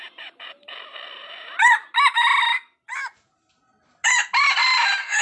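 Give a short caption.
Red junglefowl rooster calling: a run of quick clucks.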